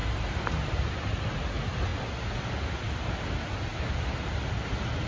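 Large waterfall roaring: a steady, dense rush of falling water with a deep rumble underneath.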